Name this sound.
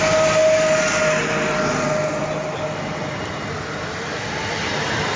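train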